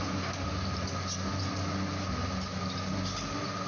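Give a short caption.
Komatsu PC200 hydraulic excavator's diesel engine running under load as it digs and swings, a steady hum with a constant high whine on top, and a few clatters of the bucket and soil.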